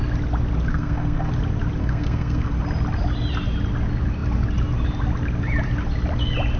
Sag Harbor Hills, Sag Harbor, NY, USA - Birds Water Machines
A garden, Sag Harbor Hills, Sag Harbor NY. Using Olympus LS12.
New York, United States of America, 18 July